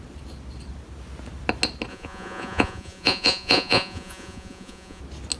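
Small lock pins from a Dorma 3003 cylinder plug clinking as they drop into an aluminium pin tray: two clicks about one and a half seconds in, one more a second later, then a quick run of four ringing clinks.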